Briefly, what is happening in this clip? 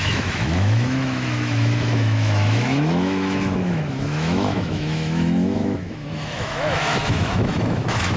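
Rally car engine revved hard, its pitch climbing and dropping through several gear changes, over tyre and gravel noise on a wet dirt road.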